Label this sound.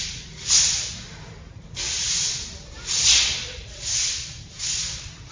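broom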